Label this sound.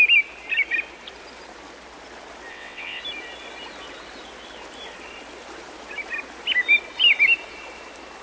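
bird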